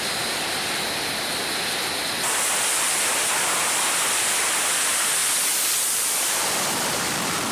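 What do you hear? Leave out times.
Carrier jet aircraft engines on a flight deck. First a high turbine whine.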